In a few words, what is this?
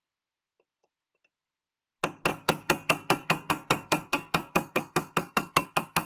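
hammer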